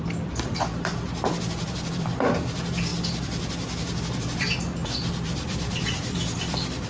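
Soft rustling of dry fish-fry breading as a fish fillet is pressed and turned in it in a metal baking pan. A few sharp taps against the pan come between about one and two and a half seconds in, over a steady low hum.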